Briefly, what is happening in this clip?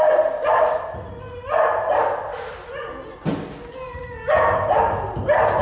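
Kennelled dogs barking, a run of repeated barks in several bursts with short pauses between them.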